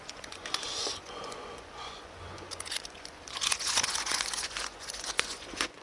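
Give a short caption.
Crisp crunching of a raw napa cabbage leaf wrapped around pork bulgogi as it is folded, bitten into and chewed, with scattered clicks.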